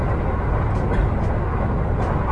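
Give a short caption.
Kintetsu commuter train running at speed, heard from inside the carriage: a steady low rumble of wheels on rails.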